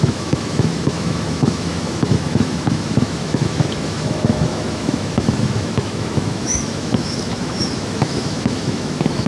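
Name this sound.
basketball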